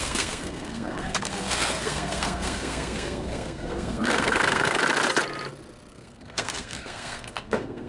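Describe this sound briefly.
A thin plastic shopping bag rustling and crinkling in irregular stretches as it is handled to bag pill bottles, under the murmur of voices in the room.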